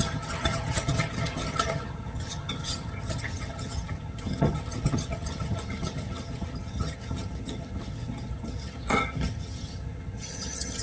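Wide wire whisk beating thick whole wheat pancake batter in a stoneware mixing bowl, the wires scraping and clicking against the bowl in a continuous run, with two sharper knocks about four and a half and eight and a half seconds in.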